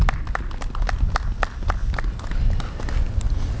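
A small group of people clapping: sparse, uneven hand claps that thin out and stop near the end, over a low wind rumble on the microphone.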